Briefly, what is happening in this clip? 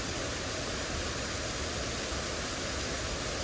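Heavy rain pouring down in a dense, steady hiss.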